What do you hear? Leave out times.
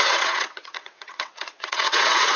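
Wooden hand-cranked drum carder being turned, its gears and wire-toothed carding drums making a steady mechanical whir as pink fibre is fed in and drawn onto the large drum.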